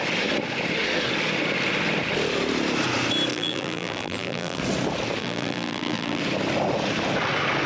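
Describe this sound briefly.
Ducati DesertX's V-twin engine under way off-road, its note rising and falling with the throttle, with a few brief dips, over a steady rush of wind noise.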